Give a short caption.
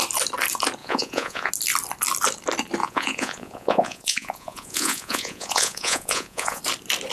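Close-miked eating: biting and chewing crisp fried crust in repeated loud crunches with wet chewing in between.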